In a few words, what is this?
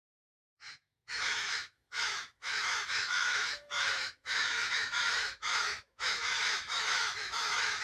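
crow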